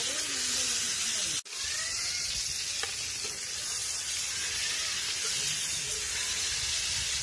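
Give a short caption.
Whole fish frying in oil in a stainless steel pot, with a steady sizzle. A metal ladle and spatula scrape and clink against the pot as the fish are turned.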